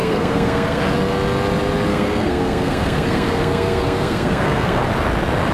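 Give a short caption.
2019 Aprilia RSV4 RR's V4 engine accelerating hard at high speed.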